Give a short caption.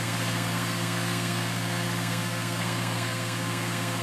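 Ford 289 cubic-inch V8 with a solid-lifter cam and a Summit Racing four-barrel carburetor idling steadily at an even, unchanging speed.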